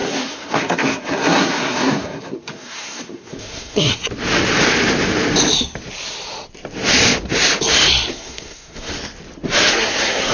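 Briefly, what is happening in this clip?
Large cardboard shipping carton being opened by hand: flaps pulled up and folded back, cardboard scraping and rubbing in irregular bursts.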